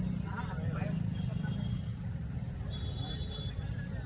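Mahindra Thar SUV's engine running steadily while it sits stuck in a roadside drain and the driver tries to back it out, with people talking faintly in the background.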